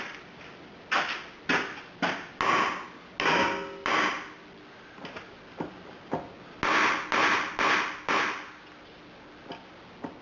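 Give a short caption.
Hammer striking the rear driveshaft at the pinion flange to knock it loose so the driveshaft can come off. Sharp knocks come in irregular runs of a few at a time, and some leave a short metallic ring.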